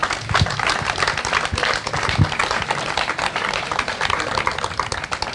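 Audience applauding, a dense patter of hand claps that thins out near the end.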